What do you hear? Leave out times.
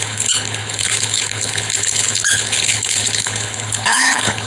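A squeaky toy squirrel squeaking over and over as a puppy chews it. The squeaks are short and high and come in quick runs.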